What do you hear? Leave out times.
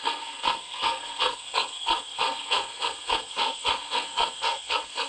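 Recorded steam locomotive chuffing from a model-railway sound decoder, played through a small 20 x 35 mm oval speaker with no enclosure.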